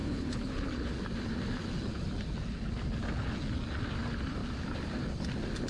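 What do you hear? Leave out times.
Wind buffeting the microphone of a camera riding on a mountain bike descending a dirt trail, over the rush of the tyres and the rattle of the bike over bumps.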